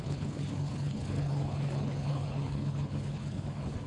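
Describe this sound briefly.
Spitfire's V12 piston engine and propeller running at low power as the plane taxis, a steady low drone.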